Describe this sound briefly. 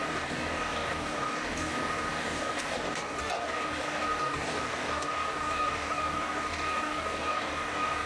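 Siromer 204S compact diesel tractor running steadily under load while working the field.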